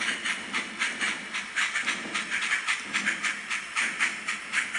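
Steam locomotive chuffing at a steady pace, about five hissing exhaust beats a second.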